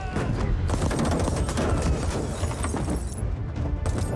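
Dense, rapid gunfire from a film's action-scene sound mix: many shots close together, keeping up throughout.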